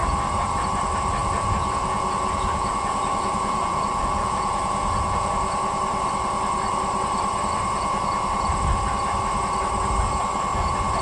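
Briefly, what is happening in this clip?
Distant steam locomotive working hard, heard faintly across open fields under a steady high hum and an uneven low rumble of wind on the microphone.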